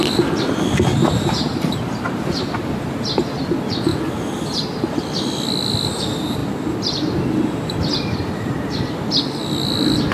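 A bird calling over and over outdoors: short high chirps every half second or so, with a couple of longer held notes, over a faint background hum of the surroundings.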